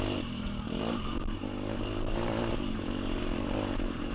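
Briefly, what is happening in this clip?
Pit bike engine, recorded from on the bike, revving hard as it is ridden round a dirt motocross track. Its note rises and falls over and over with the throttle.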